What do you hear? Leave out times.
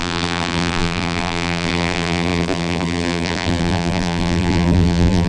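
4x4 off-road vehicle's engine running as it drives a rough mountain track, in several short clips cut one after another. Some clips carry a low steady engine hum; others are mostly a rushing noise.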